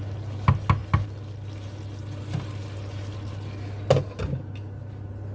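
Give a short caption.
Stew being stirred in a pan with a wooden spoon.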